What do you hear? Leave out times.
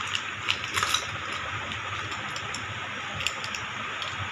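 Clear plastic bag crinkling and rattling as it is handled, with the small parts inside clicking.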